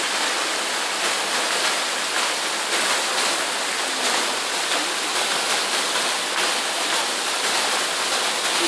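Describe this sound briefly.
Bigăr waterfall: water spilling in many thin streams over a moss-covered rock face and splashing into the pool below, a steady rushing and splashing.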